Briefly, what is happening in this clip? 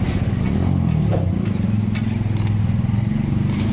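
A motor-vehicle engine running steadily close by, with scattered clatter.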